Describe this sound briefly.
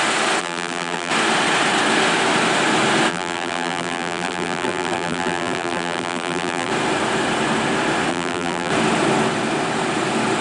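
A Class 222 Meridian diesel train arriving with a high-pitched wheel squeal.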